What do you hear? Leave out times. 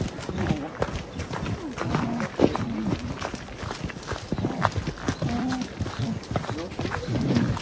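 Footsteps of several hikers walking on a damp dirt trail strewn with fallen leaves, an irregular patter of steps.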